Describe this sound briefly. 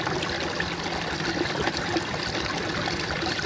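Stream water trickling and splashing steadily, a continuous even babble.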